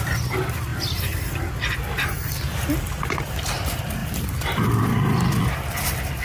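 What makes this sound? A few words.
dog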